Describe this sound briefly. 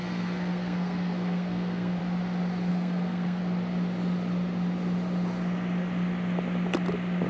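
Steady machinery hum in a machine shop: a constant low drone over an even hiss.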